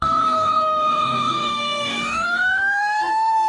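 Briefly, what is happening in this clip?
Fire truck siren wailing.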